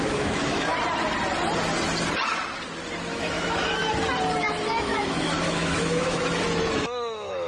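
Busy bumper-car hall din: electric bumper cars running, with people's and children's voices mixed in. Near the end it cuts off abruptly to a quieter room with a single voice.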